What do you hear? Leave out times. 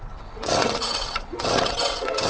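Recoil pull-starter of a small handheld gas tiller being yanked several times, each pull a rasping rattle.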